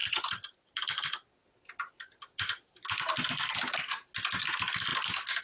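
Typing on a computer keyboard: quick runs of keystrokes, a lull with a few single keys about one and a half seconds in, then a long unbroken run of fast typing.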